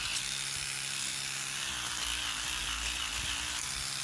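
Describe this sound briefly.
Electric toothbrush running with a steady, slightly wavering hum as its bristle head scrubs rust out of the corners of a Luger P08's steel grip frame.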